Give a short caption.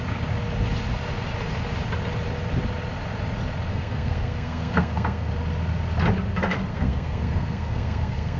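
Diesel engines of a John Deere tractor and an excavator running steadily.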